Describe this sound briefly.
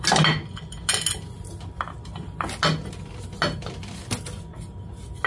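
Scattered metallic clinks and clanks of an engine mounting plate, its bolts and the drive chain being handled and shifted by hand.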